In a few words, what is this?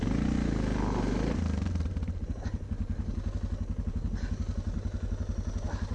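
motorcycle engine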